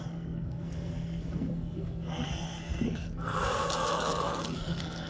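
A person breathes out hard twice, about two and four seconds in, over a steady low hum.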